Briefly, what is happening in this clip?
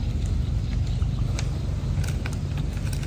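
Outdoor ambience: a steady low hum with scattered small clicks and ticks.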